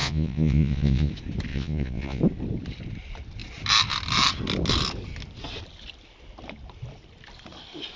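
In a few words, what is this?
fishing reel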